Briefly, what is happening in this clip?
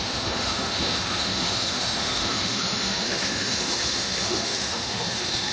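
SE&CR Class P 0-6-0T No.323 and BR Standard 4MT 2-6-4T No.80151, two steam tank engines double-heading a train, running into a station over a steady rumble of wheels on track.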